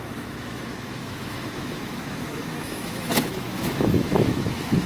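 Road traffic on a wet, slushy street: a steady hiss of cars passing. About three seconds in come two sharp clicks, followed by a second or so of dull thumps.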